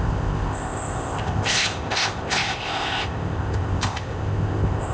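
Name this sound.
cordless ratchet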